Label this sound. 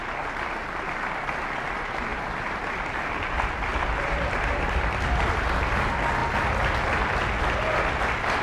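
audience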